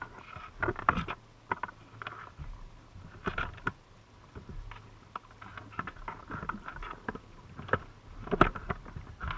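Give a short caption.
Underwater sound picked up through a GoPro's waterproof housing inside a crab trap: scattered crackling clicks and ticks.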